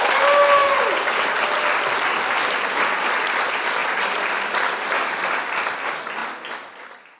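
Crowd applause and cheering, with a few whoops in the first second, fading away about seven seconds in.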